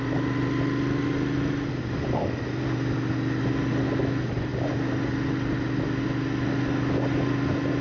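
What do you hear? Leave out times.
Royal Enfield Interceptor 650's parallel-twin engine and exhaust running under way at a steady cruise. The note dips and steps a few times as the throttle eases and opens again.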